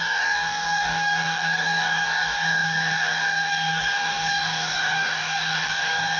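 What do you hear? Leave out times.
Electric motor drive on a pasta roller running steadily as a sheet of dough is fed through the rollers.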